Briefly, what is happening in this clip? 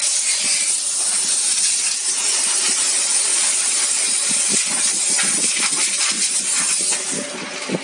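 Barrel-type automatic sandblasting machine running: a steady hiss of abrasive blasting from its nozzles, with small metal screws clinking and rattling as they tumble in the rotating drum.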